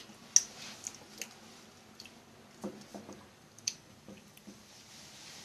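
Wooden spoon stirring thick cooking condensed-milk mixture in an aluminium pot: soft wet squishing with scattered light knocks and clicks of the spoon against the pot, the sharpest just under half a second in.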